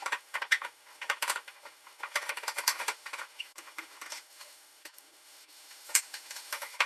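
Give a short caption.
A screwdriver scraping and clicking inside the corroded bore of an old Moen 1248 faucet cartridge, clearing out crusted debris, in irregular runs of small scratches and ticks.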